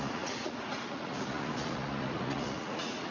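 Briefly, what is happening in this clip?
Tromp/Autobake cupcake, muffin and cookie production line running: a loud, steady machine hum with frequent sharp clicks and clacks from the conveyors and mechanisms.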